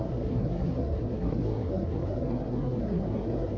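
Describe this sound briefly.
Motorcycle riding at a steady road speed, heard mostly as loud, steady wind rumble buffeting the microphone of the bike-mounted camera.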